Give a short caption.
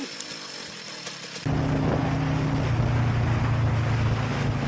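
A motorcycle engine revving up and down in three bursts. After a sudden cut, a cruiser motorcycle's engine runs steadily at a low pitch while riding.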